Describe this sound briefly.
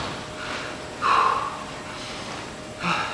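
A man breathing hard after a set of dumbbell exercises.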